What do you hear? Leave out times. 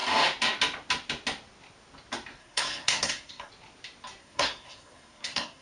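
Red floor-standing wine corker being worked: clicks and knocks from its lever and jaws and from glass wine bottles set on and lifted off its base.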